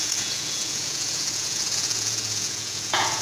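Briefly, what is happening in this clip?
Paneer cubes and masala frying in oil in a metal kadhai: a faint sizzle.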